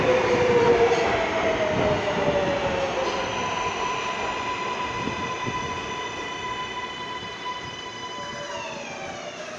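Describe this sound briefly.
An R143 subway train pulls into the station and brakes to a stop.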